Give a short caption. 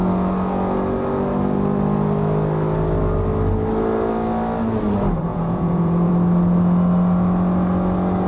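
Toyota MR2 race car's four-cylinder engine heard from the cockpit, pulling hard at high revs.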